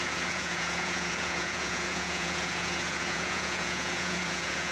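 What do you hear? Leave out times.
Borewell drilling rig and its air compressor running at a steady, unchanging load: a constant engine drone under a dense, rushing noise.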